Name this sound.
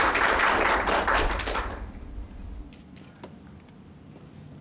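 applause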